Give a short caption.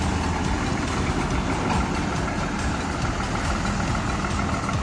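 Coach bus's diesel engine running as the bus turns out onto the road and pulls away.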